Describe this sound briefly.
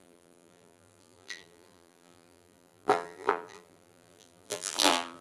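A set of plastic measuring spoons clacking and clattering as they are handled and set down on a tiled countertop. There is a light click.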